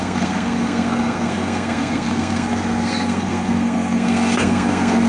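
A steady low mechanical hum, with a single click about four and a half seconds in.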